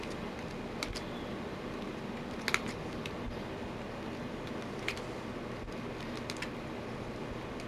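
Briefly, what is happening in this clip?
Scattered light clicks of wire strands and pliers as a bundle of wire is twisted by hand, about six in all.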